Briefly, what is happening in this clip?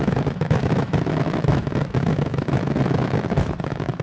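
Aerial fireworks display: a rapid, near-continuous barrage of shell bursts and crackle.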